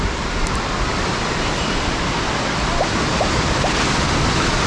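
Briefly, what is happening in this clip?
Ocean surf washing in steadily and swelling in loudness, with gusts of wind buffeting the microphone.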